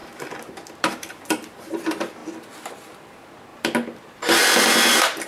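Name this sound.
electric screwdriver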